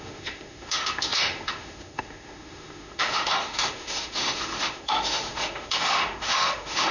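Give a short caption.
Steel bracket and bolts clinking and scraping against a mower's guard as they are worked into place by hand.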